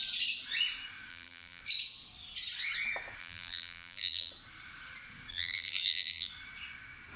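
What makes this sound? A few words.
parrot chick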